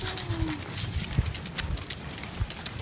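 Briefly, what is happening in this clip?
People and a corgi walking on a paved path: irregular light clicks and scuffs of footsteps and the dog's claws on the pavement.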